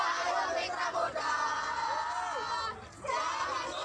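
A team of voices chanting a yel-yel cheer together in unison, in long held shouted notes, with a brief break about three seconds in.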